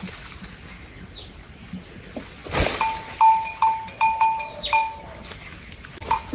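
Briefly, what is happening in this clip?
A goat's neck bell clinking several times in quick succession as the goat moves.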